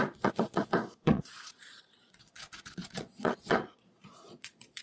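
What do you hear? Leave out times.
Kitchen knife chopping and slicing fruit on a plastic cutting board: runs of quick, regular strokes with pauses between them.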